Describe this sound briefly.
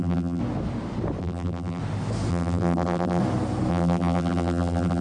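An engine idling steadily.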